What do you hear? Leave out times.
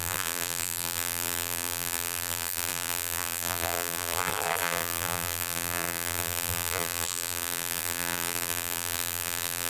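Sparse small clicks and taps of a small Phillips screwdriver and screws being refitted and hands pressing on a laptop keyboard, with quiet stretches between.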